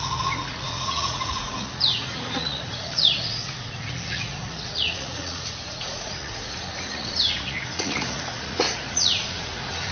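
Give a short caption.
Small birds chirping.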